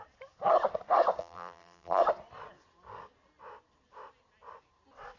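American Bully dog barking close to the microphone: a few loud barks in the first couple of seconds, then a regular run of shorter, fainter barks about two a second.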